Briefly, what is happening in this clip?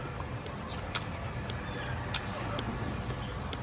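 A steady low outdoor background hum with a few scattered sharp clicks.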